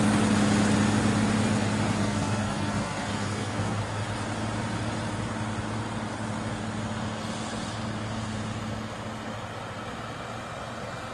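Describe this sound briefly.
Deutz-Fahr Agrotron tractor's diesel engine working hard under load as it pulls a reversible plough through stubble, with a steady low hum.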